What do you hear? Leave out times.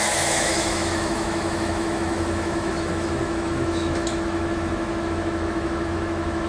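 Onboard air compressor of a stationary trolleybus running with a steady hum and whine.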